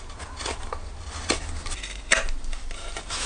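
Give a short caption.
Carving knife whittling the wooden palm swell of an axe handle: a run of short, irregular slicing and scraping strokes of the steel blade on the wood.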